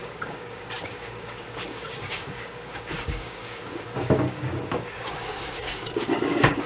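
Knocks and clicks of a wooden kitchen cabinet door and a glass bottle being handled while the bottle is taken down from an upper cupboard. The loudest knocks come about halfway through and again near the end.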